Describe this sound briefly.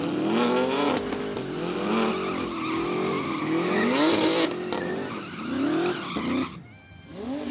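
Drag-racing car engines revving hard in repeated sharp bursts.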